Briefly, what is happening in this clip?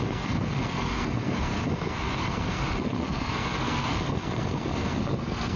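John Deere 690B excavator's turbo diesel engine running steadily while the boom lifts the bucket and the machine swings, with steady tones that strengthen and fade as the hydraulics work.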